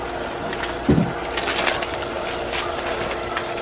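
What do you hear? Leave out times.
A pot of pepper stew simmering on the stove, with faint scattered ticks over a steady hum.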